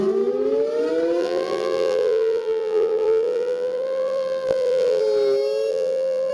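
Outdoor tornado warning sirens winding up from silence just after the start, then sounding together: one holds a steady wail while the other swings up and down in pitch every two to three seconds.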